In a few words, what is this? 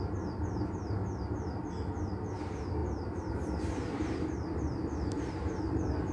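room tone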